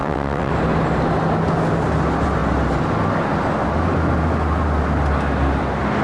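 2014 SRT Viper GTS's 8.4-litre V10 idling steadily, a low even drone, with a small shift in its tone near the end.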